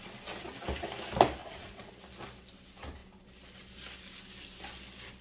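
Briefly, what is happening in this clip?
Plastic packaging crinkling and rustling as small bagged hose fittings are handled.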